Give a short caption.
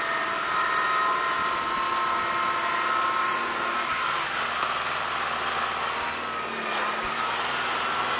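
Kubota M5140 tractor's diesel engine running steadily as it pulls a box blade through loose dirt, its pitch shifting a little as the load changes.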